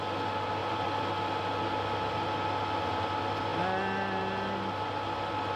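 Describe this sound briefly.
Warco WM180 mini lathe running steadily, with a constant motor and gear whine, while an insert turning tool takes a 1 mm depth of cut along a pin.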